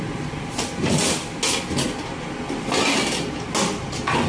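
Plastic food bags and tableware being handled: a series of about six short crinkles and knocks, spread unevenly.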